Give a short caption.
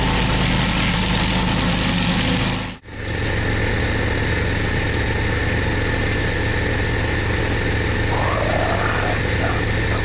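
A pressure washer's engine running steadily under the hiss of a BE 16-inch Whirl-A-Way rotary surface cleaner spraying water onto block paving.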